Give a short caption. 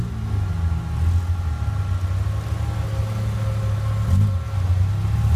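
Off-road 4x4 engines revving up and down as they crawl through deep mud, the pitch rising and falling again and again.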